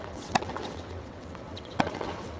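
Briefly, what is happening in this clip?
Tennis ball being struck on a hard court.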